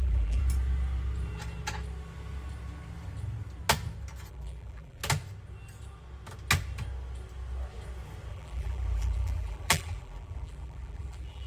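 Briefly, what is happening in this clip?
Laptop bottom case being worked loose.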